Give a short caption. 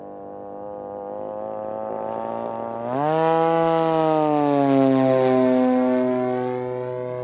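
RC T-6 scale model plane's G80 twin-cylinder gas engine droning in flight.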